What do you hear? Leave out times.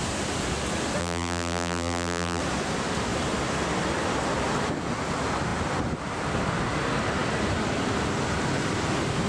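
Strong storm wind rushing through trees and buffeting the microphone.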